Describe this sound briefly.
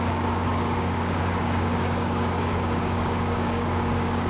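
MARC diesel passenger locomotive idling while standing at the platform.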